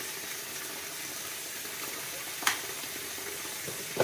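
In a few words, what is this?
water tap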